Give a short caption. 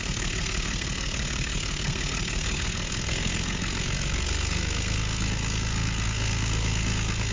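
Tractor engine running steadily at a low, even idle.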